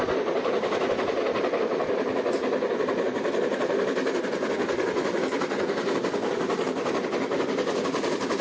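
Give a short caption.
Harz metre-gauge 2-10-2 tank steam locomotive 99 7240-7 working hard up a steep gradient, its exhaust chuffing continuously as it approaches.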